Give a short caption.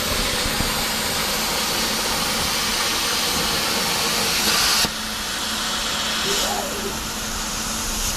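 Plasma cutter on a CNC plasma table cutting thin stainless steel sheet: a loud, steady hiss of the arc and air.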